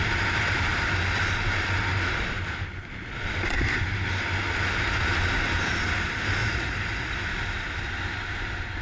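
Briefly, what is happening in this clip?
Steady scraping hiss of a rider's edges sliding over packed snow, with low wind rumble on the camera's microphone.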